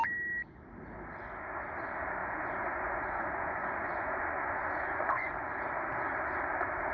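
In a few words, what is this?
shortwave radio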